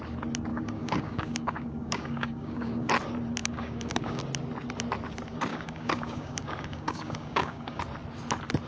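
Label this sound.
footsteps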